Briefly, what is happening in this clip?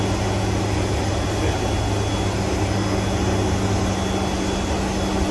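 C-130J's four turboprop engines and propellers heard from inside the flight deck.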